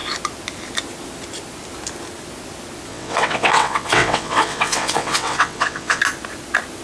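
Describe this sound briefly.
Scattered clicks and taps of long fingernails and hard plastic parts being handled while a nail-stamper kit is unpacked.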